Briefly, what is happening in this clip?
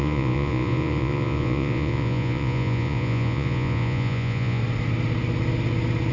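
Antonov An-2's nine-cylinder radial engine droning steadily in cruise flight, heard from inside the cabin as a constant low hum with a higher steady tone over airflow noise.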